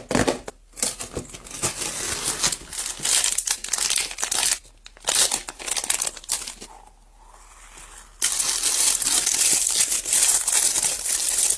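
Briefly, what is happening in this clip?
Snack packaging crinkling and being torn open, in long crackly stretches. Between them come short clicks and taps as snacks are handled and set down on a serving platter.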